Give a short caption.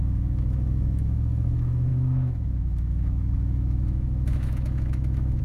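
Pickup truck's straight-through exhaust, with two X-pipes and no resonators, heard from inside the cab as the truck accelerates gently at low revs. It is a steady deep drone that climbs a little.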